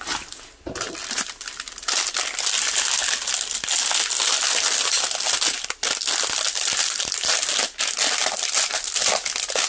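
A clear plastic bag of diamond-painting drill packets crinkling as it is handled. The crinkling is soft and scattered at first, then turns dense and steady from about one and a half seconds in.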